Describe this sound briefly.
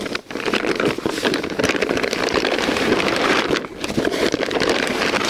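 Cardboard box and plastic wrapping rustling, crinkling and scraping as a plastic-wrapped roll of electric poultry netting is pulled out of its box.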